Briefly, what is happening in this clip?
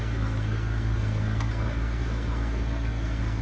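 Mini excavator's diesel engine running at a steady speed while the arm and bucket are worked into a dirt pile, an even low hum.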